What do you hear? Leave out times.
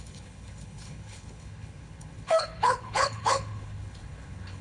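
Shetland sheepdog barking.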